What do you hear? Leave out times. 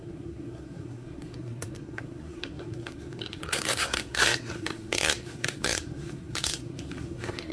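A zip tie being worked around the centre of a rhinestone-sheet cheer bow and pulled through its locking head.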